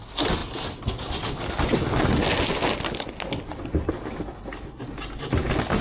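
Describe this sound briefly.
Irregular rustling and crinkling with light knocks, coming in several stretches, as goods, likely plastic-wrapped bottled water, are handled and moved on a shop shelf.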